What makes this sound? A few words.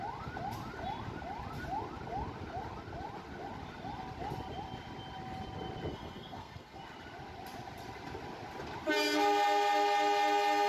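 train horn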